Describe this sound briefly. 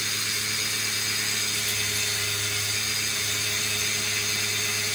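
Electric grinding wheel on a motor-driven spindle running steadily, with the teeth of a large steel truck gear held against it and ground: a constant motor hum under a dense grinding hiss.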